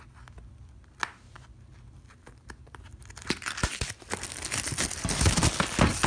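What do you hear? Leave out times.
Clear plastic wrap and tape being peeled and torn off a cardboard box, close to the microphone. A few sharp clicks as it is picked at.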